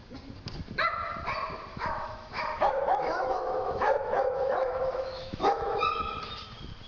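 Dogs barking and yipping in play, a few of the calls drawn out for a second or more.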